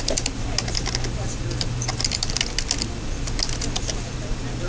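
Computer keyboard being typed on: faint, quick, irregular key clicks in short runs with brief pauses, as an email address is entered.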